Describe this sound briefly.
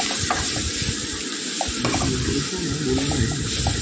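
Sliced onions and spices frying in mustard oil in a kadhai, with a steady sizzle, while a steel ladle stirs them, scraping and clicking against the pan many times.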